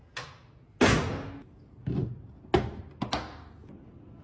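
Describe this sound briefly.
A car's hood and door being worked: a series of separate clicks and thunks of latches, hinges and panels, a few of them much louder than the rest.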